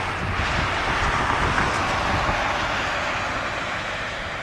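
Distant jet aircraft engine noise: a steady rush that slowly fades toward the end.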